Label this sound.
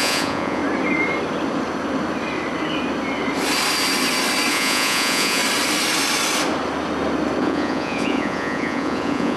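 power tool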